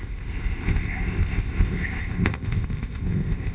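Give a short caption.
Wind buffeting a bicycle-mounted action camera's microphone while riding at speed, a steady low rumbling rush with tyre noise from the road beneath.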